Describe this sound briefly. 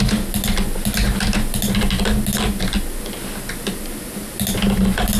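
Computer keyboard keys tapped irregularly as Blender shortcuts, in two flurries of clicks.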